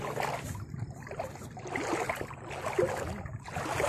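Shallow clear water splashed and sloshed by a hand, in irregular bursts.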